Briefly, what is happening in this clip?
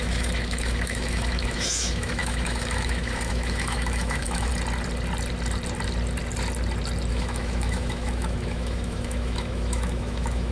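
Thin stream of water pouring from a plastic pitcher into a plastic measuring pitcher, a steady trickle as the pitcher fills.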